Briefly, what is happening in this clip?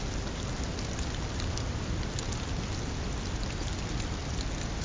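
Steady rain falling: a dense, even hiss with many sharp drop ticks and a low rumble underneath.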